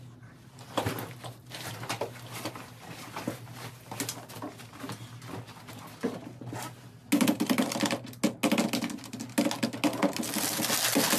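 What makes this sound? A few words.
keyboard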